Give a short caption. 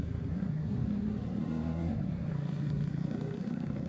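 Emergency vehicle siren in a fast yelp.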